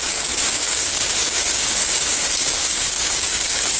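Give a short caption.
Steady rain: an even hiss with occasional faint ticks.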